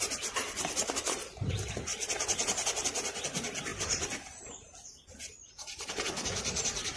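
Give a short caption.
Hands scrubbing the plastic mesh of an air-conditioner filter in shallow water, rubbing it to loosen the dust.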